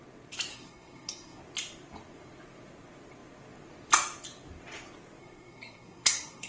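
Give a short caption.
Eating sounds of seasoned fried chicken: bites, chewing, and wet lip smacks and finger licks. They come as sharp, irregular clicks, a few of them much louder.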